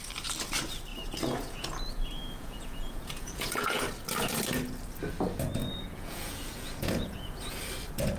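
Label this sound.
pouring water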